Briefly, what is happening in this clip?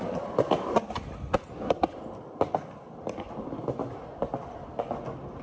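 Skateboard wheels rolling on a concrete walkway, a steady rumble broken by many sharp clacks of the board against the ground.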